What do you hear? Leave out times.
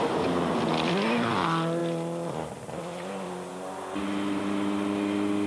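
Subaru Impreza WRC rally car with a turbocharged flat-four engine passing at speed on a gravel stage, its engine note climbing as it accelerates away.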